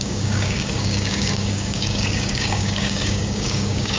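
Beef stock poured from a glass jug into a stainless steel pot over seared meat and roasted vegetables, a faint splashing pour.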